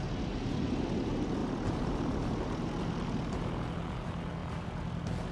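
Small single-engine propeller plane's piston engine running, a steady drone with propeller noise, growing somewhat louder between about a half and two and a half seconds in.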